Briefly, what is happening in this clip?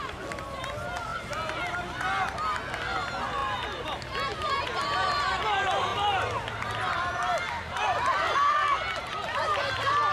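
Spectators shouting and cheering on cross-country runners, many voices overlapping with no break.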